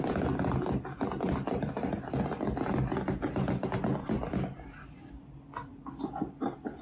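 Fingertips rapidly tapping and drumming on the aluminium lid of a closed M1 MacBook Air, a quick run of clicks like typing, thinning to a few scattered taps about four and a half seconds in. Near the end there is a brief rustle of handling.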